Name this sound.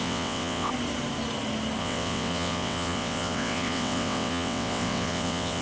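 ambience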